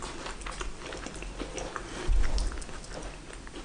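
Close-up chewing of a soft-baked chocolate-and-hazelnut cookie: small wet mouth clicks and crunches. One low thump comes a little past two seconds in.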